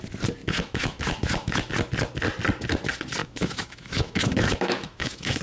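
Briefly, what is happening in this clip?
A deck of oracle cards being shuffled by hand: a rapid run of card-edge clicks and slaps.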